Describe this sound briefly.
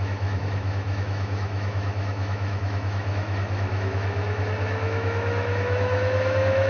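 The VHF linear amplifier's 48-volt cooling fan spinning up after power-on.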